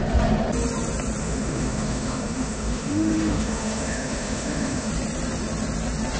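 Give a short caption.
Slices of beef sizzling on a tabletop gas yakiniku grill.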